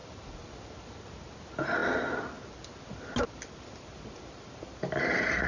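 Two breaths drawn through the nose around garlic cloves pushed into the nostrils: a short one about one and a half seconds in and a longer one near the end. A single sharp click comes between them.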